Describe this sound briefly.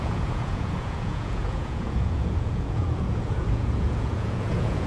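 Ocean surf.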